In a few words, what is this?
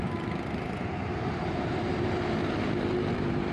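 truck horn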